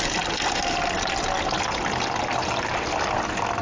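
A faint, steady stream of liquid trickling into a cup: a man urinating into a cup.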